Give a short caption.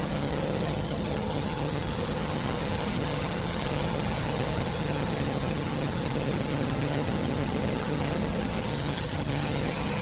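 Go-kart's small engine running continuously, its pitch slowly rising and falling with speed.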